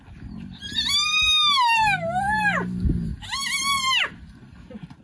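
Spotted hyena giving high-pitched whining squeals at a lion kill: a long call that swoops down and back up in pitch, then a second shorter one, with a low growl under the end of the first.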